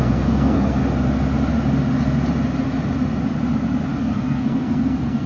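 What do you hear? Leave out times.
JCB backhoe loader's diesel engine running hard as the front bucket pushes gravel.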